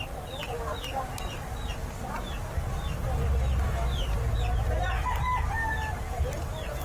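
Chickens calling: a steady run of short, high peeps, about two a second, with a lower drawn-out call about four and a half seconds in.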